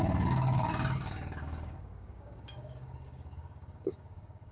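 A motor vehicle's engine passes close by, swelling loud and then fading away over about two and a half seconds, over a steady low hum. A single sharp click near the end.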